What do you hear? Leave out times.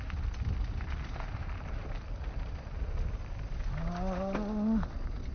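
Wind rumbling on a helmet-mounted camera's microphone, with tyres on a dirt trail and the rattle and clicks of a full-suspension mountain bike descending fast.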